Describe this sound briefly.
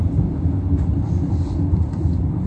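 Steady low rumble of a moving passenger train heard from inside the carriage.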